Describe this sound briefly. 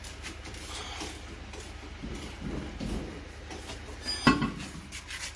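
Metal clinks and knocks of hand tools and wheel nuts while a Toyota Hilux rear wheel is refitted: nuts threaded onto the studs and wrenches picked up and set down, over a steady low hum.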